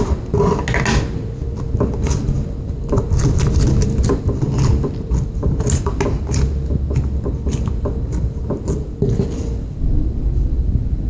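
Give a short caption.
Slime being stretched and squished by hand, giving irregular sticky crackles and small pops.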